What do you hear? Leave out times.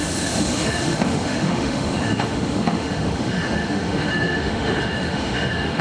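UTDC bi-level passenger coaches rolling past at low speed. Wheels run on the rails with a steady rumble, thin high-pitched wheel squeal and scattered clicks over the rail joints.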